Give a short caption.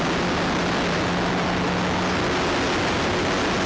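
Motor and propeller of a radio-controlled model plane humming steadily under a heavy rush of wind noise on the onboard camera's microphone. The hum's pitch steps down and up a few times as the throttle changes.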